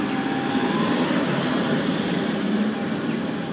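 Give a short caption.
A vehicle passing along the street.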